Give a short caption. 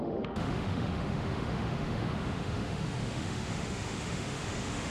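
Heavy rushing of a river in flood, whitewater pouring through rapids and over falls, with wind buffeting the microphone.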